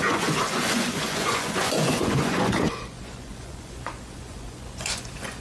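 A dog vocalizing close to the microphone, mixed with sharp clicks, cutting off suddenly about two and a half seconds in; after that only a few faint taps.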